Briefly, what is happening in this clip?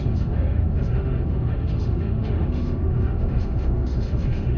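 Steady deep road and engine rumble inside a car cruising at motorway speed, with faint talk from the car radio underneath.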